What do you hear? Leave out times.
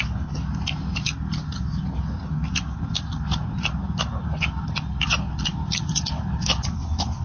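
People eating rice with fried fish and curry by hand at close range: irregular wet chewing, smacking and crisp biting clicks, over a steady low hum.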